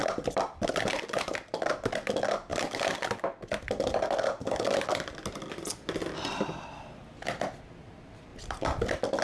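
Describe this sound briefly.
Speed Stacks Pro Series plastic stacking cups clattering in rapid clicks and clacks as they are upstacked and downstacked at speed on a stacking mat.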